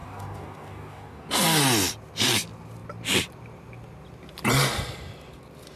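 A man snorting and sniffing hard through his nose, four times in all: the first is the longest and loudest, with his voice dropping in pitch, then two short sharp sniffs and a last voiced one.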